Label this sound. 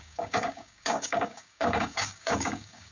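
spatula in pan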